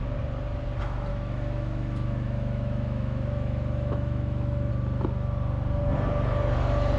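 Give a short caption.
Hydraulic boom crane's power unit running steadily, with a whine over a low drone, while the transmission housing is lifted and swung aside.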